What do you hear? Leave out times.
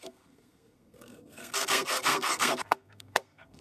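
Hand-crafting sounds on wood.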